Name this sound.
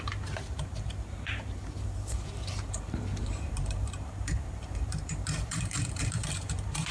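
spaghetti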